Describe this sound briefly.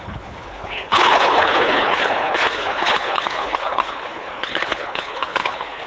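A line of about a dozen military-class pistols firing in a field pistol stage.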